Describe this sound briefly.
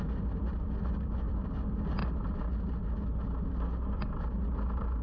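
2017 Indian Chief Vintage's Thunder Stroke 111 V-twin running steadily at cruising speed, mixed with heavy wind and road rush on the microphone.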